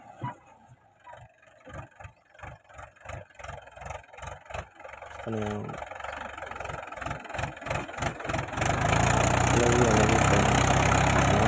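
Diesel tractor engine pulling a disc plough through soil as it comes closer. At first it is faint, uneven puffs that come faster and faster, then from about eight and a half seconds in it runs loud and steady.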